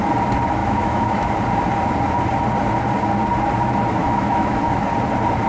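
Steady background hum and hiss with a faint, even high tone running through it, unchanging throughout.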